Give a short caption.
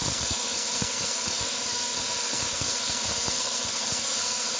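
Sandblasting gun blasting abrasive grit onto a glass panel to etch a frosted finish.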